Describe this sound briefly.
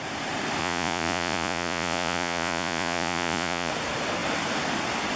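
Whitewater rushing over the boulders of Buttermilk Falls, a river cascade.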